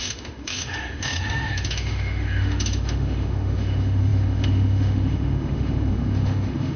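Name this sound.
ratchet wrench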